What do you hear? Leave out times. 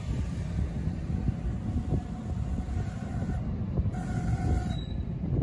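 NJ Transit multilevel passenger coaches passing at speed: a steady rumble and clatter of steel wheels on the rails.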